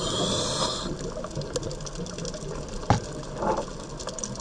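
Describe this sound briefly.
Underwater sound of a scuba dive: scattered sharp clicks and crackles.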